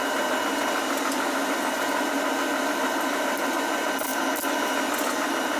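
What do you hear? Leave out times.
Space heater running with a steady whirring noise and a faint fixed hum. A few faint clicks come through now and then.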